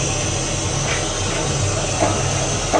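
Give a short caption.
Hand-held propane torch flame hissing steadily into a smoker's firebox to light split wood logs.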